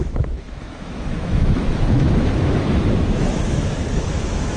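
Wind buffeting the microphone over the wash of sea surf breaking against the rocks. The wind drops away briefly about half a second in, then picks up again.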